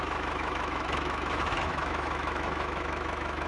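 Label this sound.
engine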